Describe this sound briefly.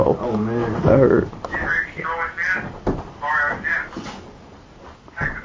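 Telephone ringback tone, the caller's side of a ringing line, heard over the phone's speaker.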